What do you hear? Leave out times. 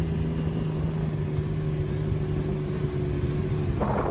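Turbocharged Yamaha YXZ1000R side-by-side's three-cylinder engine running at a steady speed under way, heard from the cab.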